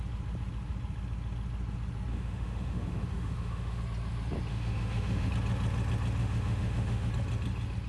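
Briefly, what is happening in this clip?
The Studebaker's 305 cubic-inch V8 idling steadily, heard through its exhaust.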